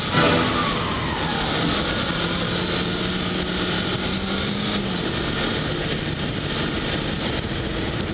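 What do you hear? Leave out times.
Road and wind noise from a camera taped to the front bumper of a moving Peugeot 206, with the car's engine note heard underneath.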